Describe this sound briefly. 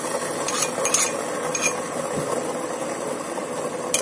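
Light metal clinks and scrapes as a small steel bowl is tapped and scraped against a steel saucepan, tipping crushed ginger into the water, over a steady faint hum.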